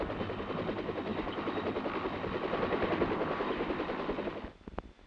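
Helicopter in flight, its rotor making a fast, even chop that stops abruptly almost four and a half seconds in.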